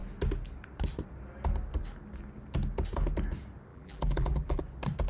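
Typing on a computer keyboard: irregular runs of key clicks, with a short pause a little after the middle followed by a quick burst of keystrokes.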